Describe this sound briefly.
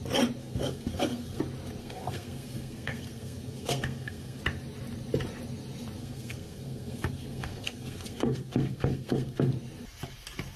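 Wooden stick stirring and pressing stiff cassava-and-sorghum flour posho in an aluminium saucepan, scraping the dough and knocking against the pot at irregular intervals.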